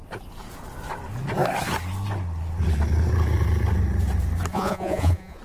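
Iberian wolves growling and snarling in a fight for dominance: a low, rough growl held through the middle, with sharper snarls about one and a half seconds in and again near the end.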